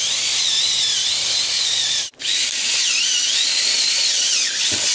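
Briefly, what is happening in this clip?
Lego Power Functions RC motors driving a Lego crawler truck: a high electric whine that wavers up and down in pitch as the throttle changes. It stops and restarts several times.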